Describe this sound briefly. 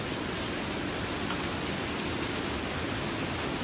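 Water pouring in thin streams down a sculpture of tiered bowls and splashing onto the bowls and pool below, a steady, even hiss like rain.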